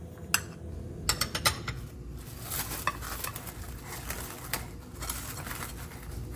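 A metal spoon clinks against a ceramic bowl a few times, then plastic cling film crinkles and crackles as it is pulled and stretched over a bowl.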